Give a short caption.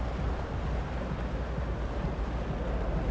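Steady rush of wind and water noise with a low rumble underneath, with no distinct events.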